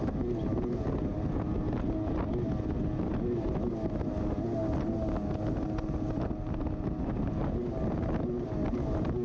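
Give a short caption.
Polaris personal watercraft engine running at high, steady throttle, its pitch wavering slightly up and down, over a rush of wind and water.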